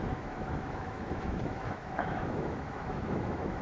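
Steady rumble of a bicycle being ridden: tyre and road noise with wind on the microphone, plus a faint steady whine.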